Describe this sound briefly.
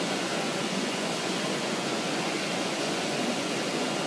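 PADE five-axis CNC router's spindle milling a wooden workpiece: a steady, noisy whir.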